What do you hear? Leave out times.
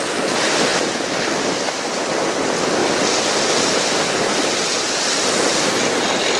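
River waves splashing and washing against a rocky shoreline, a steady rushing that swells and eases, with wind buffeting the microphone.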